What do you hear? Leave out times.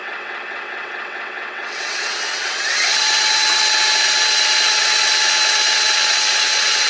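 Radio-controlled hydraulic model excavator.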